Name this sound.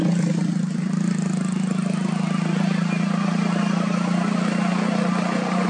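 vehicle engine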